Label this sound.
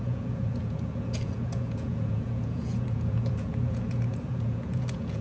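snack wrapper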